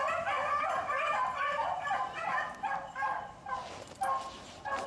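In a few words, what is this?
beagle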